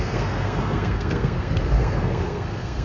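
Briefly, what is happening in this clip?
Car driving, heard from inside the cabin.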